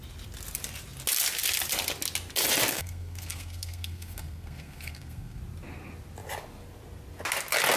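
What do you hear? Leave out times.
Hands crinkling plastic food packaging and tearing iceberg lettuce leaves, in irregular crackling bursts.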